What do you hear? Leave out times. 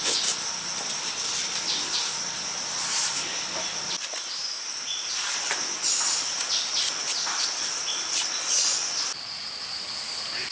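Steady high-pitched drone of forest insects, with faint light clicks and knocks of thin wooden sticks being handled.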